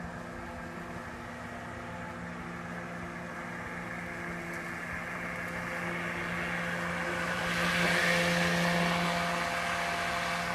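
Hart cordless electric lawn mower running and cutting grass: a steady electric motor and blade hum that grows louder as the mower approaches. It is loudest about seven to ten seconds in, with a hiss added as it passes close by.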